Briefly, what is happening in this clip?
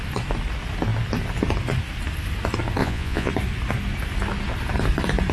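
Rain falling.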